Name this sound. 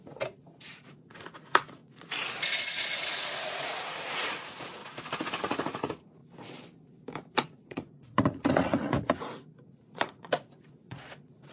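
pouring crackers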